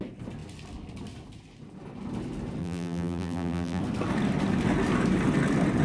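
Plastic wheels of a Little Tikes Cozy Coupe ride-on toy car rolling over a concrete floor as it is pushed. The rumble builds from about two seconds in and keeps getting louder.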